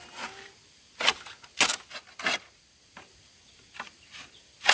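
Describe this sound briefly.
Wood and bamboo being worked by hand: irregular sharp knocks and cracks.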